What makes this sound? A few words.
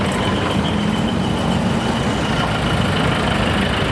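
truck engine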